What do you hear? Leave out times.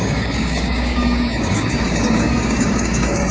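Diesel engine of heavy earthmoving machinery running throughout, its low note stepping up and down several times as the load changes.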